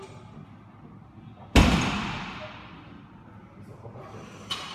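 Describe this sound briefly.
Barbell loaded with about 212 kg of weight plates set down on the gym floor between deadlift reps: four knocks.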